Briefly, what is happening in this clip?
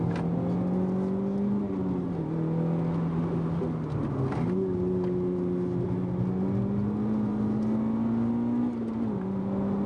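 Renault Clio III RS 197's 2.0-litre naturally aspirated four-cylinder engine heard from inside the cabin, pulling hard.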